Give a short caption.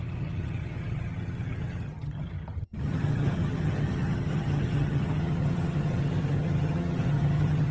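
Tractor diesel engine running steadily under load, heard from the driver's seat as it drives through a muddy, harvested rice paddy.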